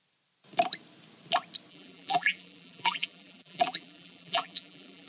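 Water dripping in slow, even drops, about one every three-quarters of a second, each a short rising plop.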